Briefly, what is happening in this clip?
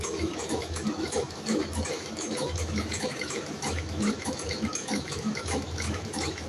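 Spring coiling machine running steadily, its wire feed and cutter making a fast, even mechanical clatter as small compression springs are formed from steel wire.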